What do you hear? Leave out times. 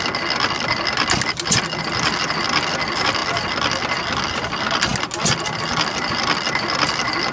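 Armstrong Quam horizontal hit-and-miss gas engine running.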